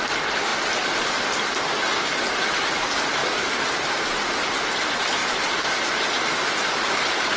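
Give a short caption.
Steady rain falling.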